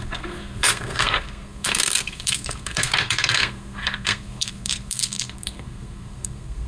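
Wiz Dice plastic polyhedral dice clicking and clattering on a wooden desk as they are picked up, set down and sorted by hand, a string of light clicks with the loudest about two and a half seconds in.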